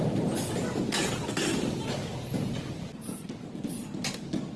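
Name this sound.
barbell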